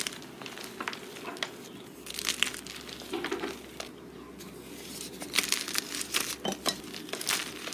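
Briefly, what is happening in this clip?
Homemade chalk bombs (pressed blocks of powdered chalk) being crushed and crumbled by hand in a tray of loose chalk: irregular soft crunches and crumbling.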